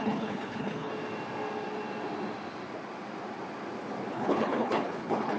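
Inside a JR Kyushu 305 series electric train's motor car running at speed: a steady rumble of wheels on rail, with faint steady whine tones that fade away. About four seconds in, a quick cluster of wheel knocks as the bogies cross a rail joint.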